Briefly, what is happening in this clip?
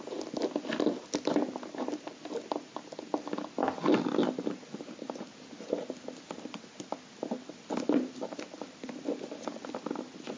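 Fingers handling plastic Schleich toy figures close to the microphone: scattered small clicks, taps and rustles as a rider figure is worked into the saddle of a toy horse.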